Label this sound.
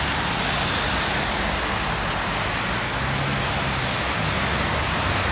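engine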